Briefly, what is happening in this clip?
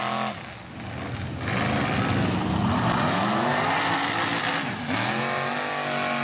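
Mud bog truck's engine running at high revs as it churns through a mud pit, the revs dropping and climbing again several times as the tyres bog down and spin back up.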